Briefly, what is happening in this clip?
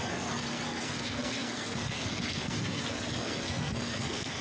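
Heavy rain pouring down, a dense steady hiss of falling water.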